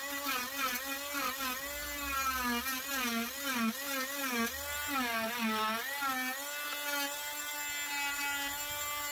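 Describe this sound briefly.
Wesco oscillating multi-tool running and carving into wood, a steady motor whine whose pitch repeatedly dips and recovers as the blade cuts.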